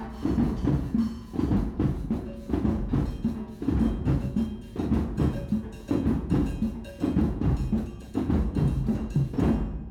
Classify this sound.
Soundscapes > Urban